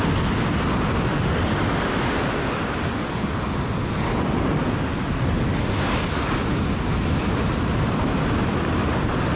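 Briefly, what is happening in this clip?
Ocean surf breaking and washing up the beach in a steady roar, with wind buffeting the microphone.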